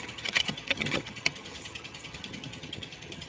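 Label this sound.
air rifle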